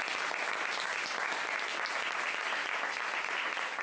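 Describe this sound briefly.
Audience applauding.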